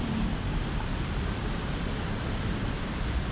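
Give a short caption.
Steady rain, a loud even hiss, over a low rumble.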